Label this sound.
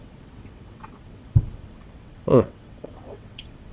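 glass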